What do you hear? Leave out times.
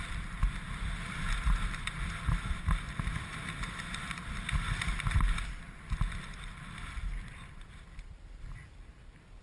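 Skis hissing and swishing through deep powder snow, with a low rumble.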